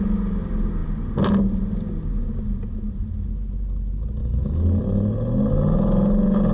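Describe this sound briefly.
Audi RS5 engine and exhaust accelerating hard through the gears, each surge rising in pitch and falling back at the shift, with several sharp cracks from the exhaust between pulls. Much of it comes from a Capristo aftermarket exhaust, heard up close at the tailpipes.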